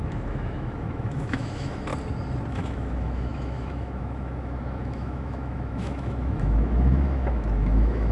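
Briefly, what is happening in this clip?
Car engine running at a crawl, heard from inside the cabin, with a deep low rumble swelling up several times.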